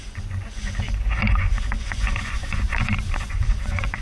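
Wind rumbling on an action camera's microphone, with scattered knocks and clicks from paragliding harness and gear being handled; the loudest knock comes about one and a half seconds in.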